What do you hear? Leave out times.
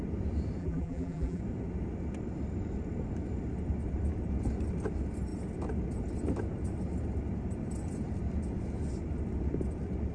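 Vehicle driving along a gravel road.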